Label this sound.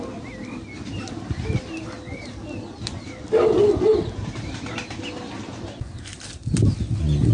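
dove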